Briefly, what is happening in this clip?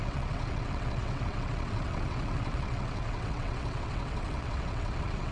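Caterpillar 3126 inline-six diesel of a Peterbilt 330 dump truck running steadily while the hydraulic hoist raises the dump bed.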